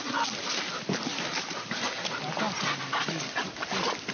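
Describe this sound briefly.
A dog panting close by, with irregular crunching clicks of footsteps on dry leaves and grass.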